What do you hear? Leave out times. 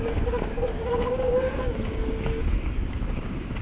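Electric mountain bike's drive motor whining while the rider pedals, its pitch wavering up and down, over tyre rumble on a dirt trail and wind on the microphone.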